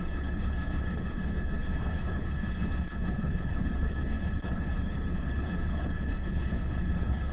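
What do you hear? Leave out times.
Helicopter engine and rotor noise from the news helicopter.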